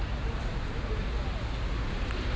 Löhrrondell, square, Koblenz, Deutschland - Löhrrondell 4
Binaural recording of the square. Fourth of several recordings to describe the square acoustically. Voices, rain, cars, honking, people shouting goodby (bis Montag), the recording is made on a friday.
Koblenz, Germany, 19 May 2017, ~15:00